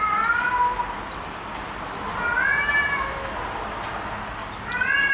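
Persian kitten meowing three times, high-pitched calls about a second long and roughly two seconds apart.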